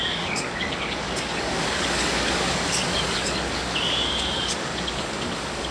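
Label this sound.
bird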